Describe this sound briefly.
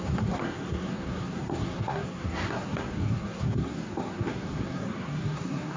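Wooden spatula stirring frying vegetables in a pan, with scattered light knocks and scrapes against the pan over a steady low sizzle.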